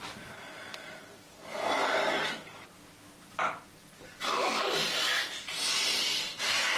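A man breathing heavily and unsteadily into his hands: four long, noisy breaths, as in distress. A few short, sharp sounds fall between them, one in the middle and two near the end.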